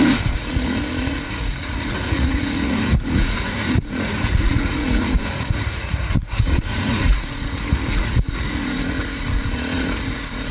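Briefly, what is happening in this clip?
Enduro motorcycle engine running under load as it is ridden, its revs rising and falling with the throttle, with frequent knocks and clatter as the bike bounces over rough ground.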